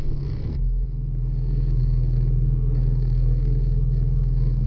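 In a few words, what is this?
car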